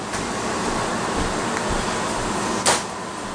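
A steady hiss of background noise, with one sharp click about two and a half seconds in.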